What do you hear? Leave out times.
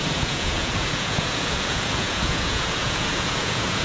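Steady rush of water falling over a partly frozen waterfall, an even hiss with some low rumble throughout.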